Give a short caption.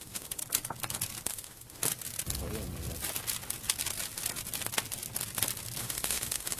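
Bonfire of dry twigs and brushwood crackling and popping densely and without pause, over a steady hiss.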